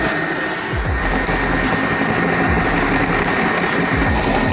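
Cordless drill with a 3/16-inch bit drilling the head off a rivet that holds a car's plastic rocker panel: a steady motor whine with a few sharp clicks as the bit bites.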